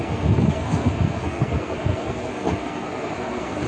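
Folded cotton garments being handled and set down on a floor: soft rustling with a few dull bumps, the strongest about half a second in, over a steady background hiss.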